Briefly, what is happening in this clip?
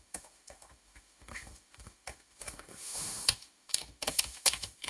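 Fingers typing on a computer keyboard, first on a laptop's flat chiclet keys.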